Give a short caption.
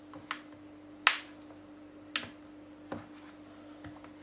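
Sharp, irregular clicks and snaps as a thin metal pick is worked along the edge of an ASUS MeMO Pad 8 tablet, prying the cracked touchscreen loose from its plastic frame. A steady low hum runs underneath.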